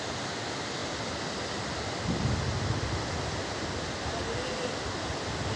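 Steady rushing hiss of a fast mountain river running over rocks in white-water rapids. From about two seconds in, low irregular rumbles of wind buffet the microphone.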